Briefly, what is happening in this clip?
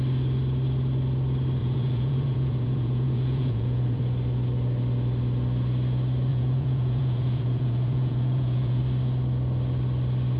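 Single-engine light airplane's piston engine and propeller droning steadily, heard inside the cockpit.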